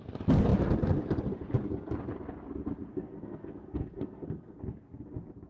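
Thunderclap breaking about half a second in, then a long crackling, rolling rumble that slowly dies away.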